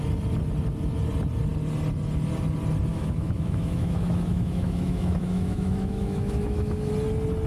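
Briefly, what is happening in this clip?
Motorcycle engine running while riding, its pitch slowly rising and falling with the throttle, over steady wind and road rumble. The rider says this bike has a problem and is running short of power.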